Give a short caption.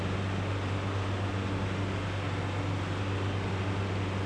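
Feed mixer wagon running steadily with a low mechanical hum as it drops feed along the feed alley, the level stepping up and down a few times.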